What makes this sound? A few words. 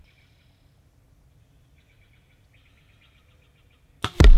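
arrow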